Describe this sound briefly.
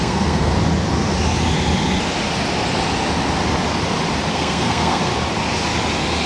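Go-kart engines running and revving as karts pass on the track, the engine pitch rising and falling.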